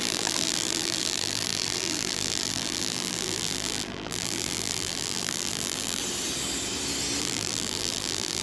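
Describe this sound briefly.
Aerosol can of brake parts cleaner spraying in long continuous hissing bursts onto a semi truck's engine underside.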